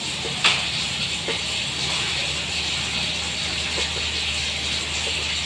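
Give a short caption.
Steady hiss of running water, with a low steady hum underneath and a few light clicks.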